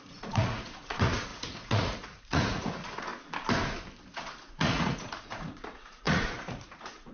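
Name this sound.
hammer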